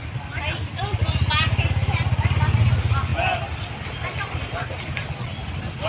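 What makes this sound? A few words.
engine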